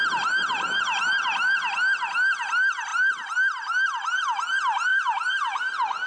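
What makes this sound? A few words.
siren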